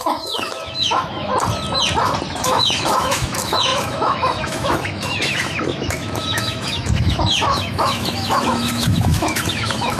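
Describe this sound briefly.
Domestic chickens clucking repeatedly, many short falling calls one after another.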